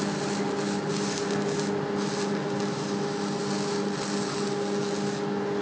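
Steady electrical hum of a running HHO (oxyhydrogen) generator, with an even hiss from the oxyhydrogen torch flame as it scorches wood.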